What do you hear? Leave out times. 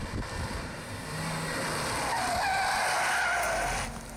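Mazda RX-8 drifting: tyres squealing in long wavering screeches, with its two-rotor Wankel rotary engine revving up and down beneath.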